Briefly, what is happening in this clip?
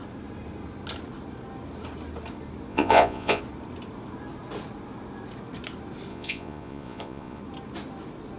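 Sporadic light clicks and clinks.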